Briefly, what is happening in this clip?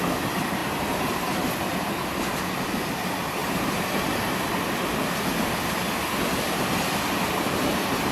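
Steady noise of a long train's cars rolling past on steel wheels over the rails: passenger cars.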